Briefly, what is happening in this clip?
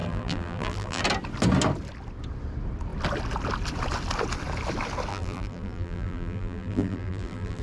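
A hooked Atlantic salmon splashing at the surface beside a small boat as it is played to the landing net: a string of sharp splashes and knocks.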